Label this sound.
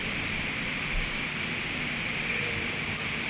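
motorcycle lever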